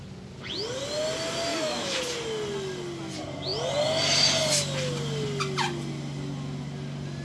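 A small electric motor spins up and winds down twice, about three seconds apart. Each time the pitch rises quickly, then falls slowly as it coasts to a stop, with a rush of air at the louder second run.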